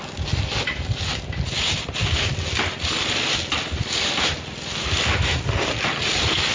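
Digging a pit in the ground: irregular crunching and scraping of earth.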